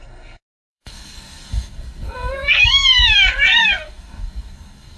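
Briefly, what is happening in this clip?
Cats meowing.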